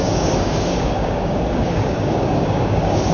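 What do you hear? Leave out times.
TTC T1 subway train drawing in alongside the platform.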